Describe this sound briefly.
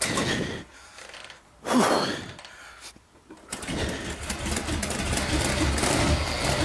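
Custom Harley-Davidson chopper's V-twin being kick-started.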